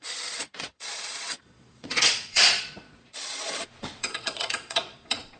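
Hand ratchet clicking in short bursts as a skid-plate bolt is run down. Two sharp metal knocks come about two seconds in.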